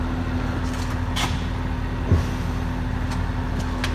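Steady low electrical hum with a steady tone, from the powered-up CNC mill and its control cabinet, with a short click about one and a half seconds in and a soft knock a little later.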